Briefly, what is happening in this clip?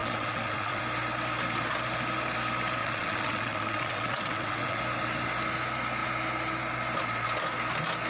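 JCB 3DX backhoe loader's diesel engine running steadily while the backhoe bucket scrapes and pushes red laterite stone blocks. A few sharp knocks of stone against stone and the bucket are scattered through.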